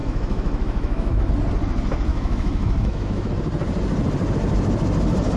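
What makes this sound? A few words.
helicopter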